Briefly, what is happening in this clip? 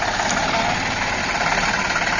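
John Deere tractor's diesel engine running steadily as it tows a loaded trailer.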